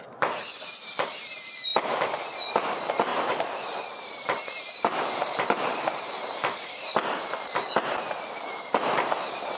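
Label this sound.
fireworks cake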